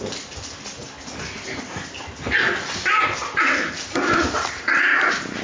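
French bulldogs play-fighting: after a quieter start, a run of about seven short, loud yaps and barks begins about two and a half seconds in, coming roughly every half second to second.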